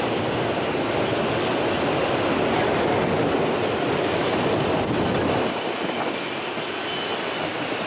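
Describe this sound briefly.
Autorack cars of a freight train rolling past on the rails, steady wheel noise.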